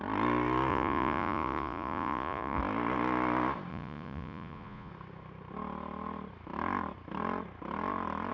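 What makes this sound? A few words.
dirt bike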